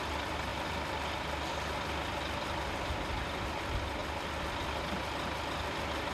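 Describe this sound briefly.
Coach's diesel engine idling steadily, a constant low hum with a few faint clicks over it.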